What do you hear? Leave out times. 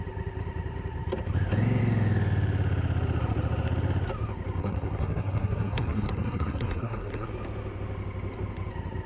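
Honda Africa Twin's parallel-twin engine under way, its pitch rising and falling as the throttle is opened and closed.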